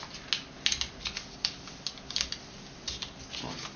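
A square of origami paper being folded and creased by hand: a string of short, sharp paper crackles and rustles at irregular intervals.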